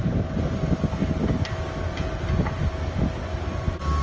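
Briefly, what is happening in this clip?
Diesel engine of an asphalt paving machine running steadily at a low hum.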